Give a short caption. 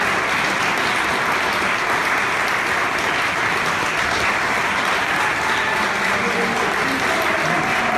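Audience applauding steadily, with a few short voices calling out over the clapping.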